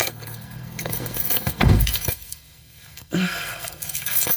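Car keys jangling and clicking as a key is worked in a car door lock, with one heavy thump about two seconds in.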